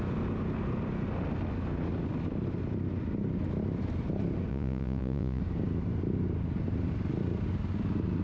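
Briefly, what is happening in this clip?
Dirt bike engine running under way, ridden on a road.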